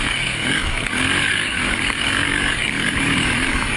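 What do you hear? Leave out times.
KTM dirt bike engine running under load on a dirt trail, its pitch rising and falling as the throttle opens and closes.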